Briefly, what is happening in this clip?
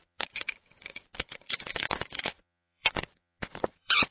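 Scattered light clicks and short metallic rattles as the mini excavator's sheet-metal side access panels are unlatched and pulled off.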